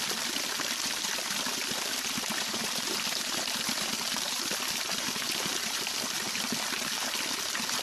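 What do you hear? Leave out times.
Waterfall and shallow cascades pouring over rocks: a steady, even hiss of falling water.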